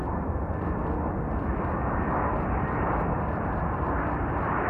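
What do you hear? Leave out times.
Boeing 787 Dreamliner's jet engines on final approach.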